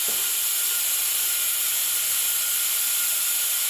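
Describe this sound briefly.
Air-powered vacuum brake bleeder running with a steady hiss as compressed air drives it, drawing brake fluid from the rear brake to bleed the line.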